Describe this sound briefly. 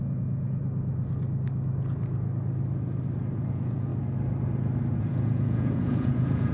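Diesel engines of GE ES44DC freight locomotives approaching: a steady low engine drone that grows louder as the train nears.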